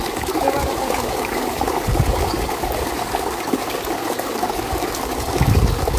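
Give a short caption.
Water trickling and running steadily, like a small stream or spring outflow.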